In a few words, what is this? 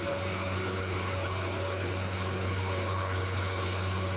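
engine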